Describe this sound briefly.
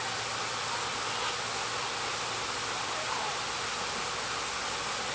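Steady, even background hiss of outdoor ambience with no clear calls.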